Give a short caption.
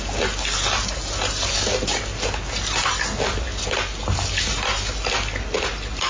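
Crunching and cracking of a brittle frozen sheet of passion fruit pulp and seeds as it is bitten and snapped apart by hand, sharp cracks following one another in quick succession.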